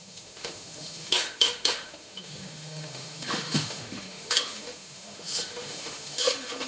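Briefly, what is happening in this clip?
Sliced onions sizzling in hot oil and ghee in an aluminium pot, with a steel spoon scraping and clinking against the pot as they are stirred.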